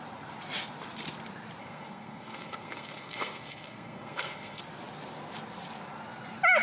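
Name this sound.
dog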